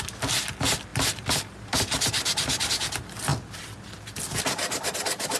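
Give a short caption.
Sanding block rubbed in quick back-and-forth strokes over a painted surface, in runs broken by short pauses: distressing the light top coat to bring the dark paint beneath back through.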